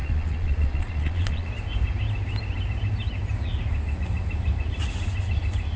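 Birds chirping over a steady low rumble.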